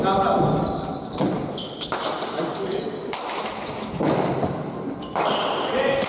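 Basque pelota rally: the hard ball is struck and rebounds off the walls and floor, giving sharp smacks at uneven intervals, roughly one a second, each ringing on in the large indoor court.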